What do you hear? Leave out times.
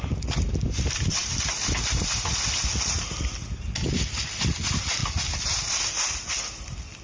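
Footsteps crunching through dry leaf litter while a hand rake scrapes and taps at smouldering leaves to put them out. The knocks and rustles come irregularly.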